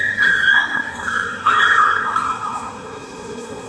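A small dog whining in high, steady notes that step down in pitch. There are two runs, the second and louder starting after about a second and a half and tailing off about three seconds in.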